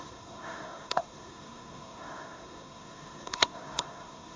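Sharp clicks from handling a handheld video camera, the loudest about three and a half seconds in, between a few soft breaths of a hiker winded from a steep climb.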